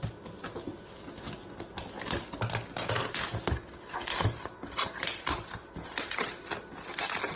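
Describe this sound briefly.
Bubble wrap and plastic packaging on a cardboard tripod box being cut with scissors and pulled away by hand.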